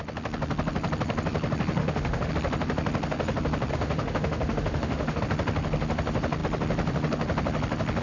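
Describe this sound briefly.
Helicopter rotor sound.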